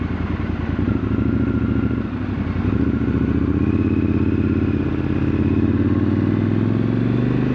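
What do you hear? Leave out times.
Triumph Scrambler 1200 XC's 1200 cc parallel-twin engine, close up from the rider's seat, accelerating and easing off again and again: its pitch climbs through each gear and drops back at every shift.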